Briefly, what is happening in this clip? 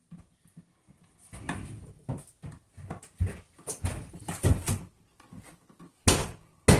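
Pliers clicking and scraping against electrical wires at an outlet box as a receptacle is wired: an irregular run of sharp clacks and short rasping scrapes.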